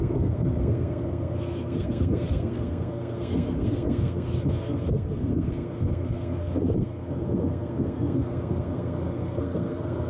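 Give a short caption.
Steady mechanical hum of rooftop air-conditioning equipment, with irregular rustling and scraping from handling around it.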